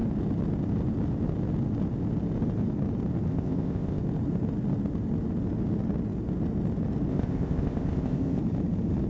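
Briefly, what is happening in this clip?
Steady low rumble of a jet airliner's engines at low, even power, heard from inside the passenger cabin while the plane is on the ground before the takeoff roll.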